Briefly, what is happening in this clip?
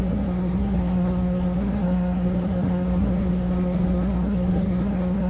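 Steady electrical mains hum, a low, unchanging buzz with no other sound over it.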